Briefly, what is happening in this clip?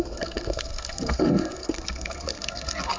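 Water sloshing and gurgling close to the microphone in irregular surges over a steady low rumble.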